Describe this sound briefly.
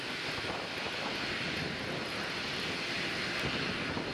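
A Boeing 777-300ER's two GE90-115B turbofan engines at takeoff thrust during the takeoff roll.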